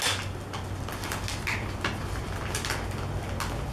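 Hands handling wrapping paper and clear tape while taping a paper tag onto a wrapped gift: a sharp crackle of tape or paper just after the start, then faint rustles and light clicks.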